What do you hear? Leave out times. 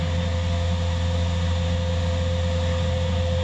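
WARSM-DP5000L computer beam panel saw running in automatic mode on 18 mm particleboard: a loud, steady machine drone with a steady high tone over it.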